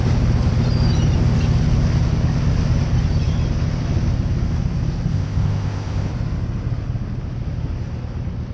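Fishing boat's engine running steadily under way, with water rushing in the wake and wind on the microphone; a few faint gull calls about half a second in. The sound slowly fades toward the end.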